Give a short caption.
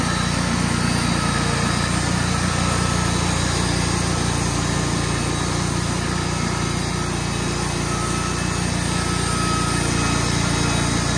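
Engine-driven saw running hard.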